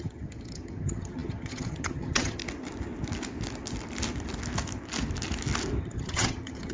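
Clear plastic zip-lock bag crinkling and crackling in a dense, irregular run of small clicks as it is opened and an earphone case is worked out of it, with low handling rumble underneath.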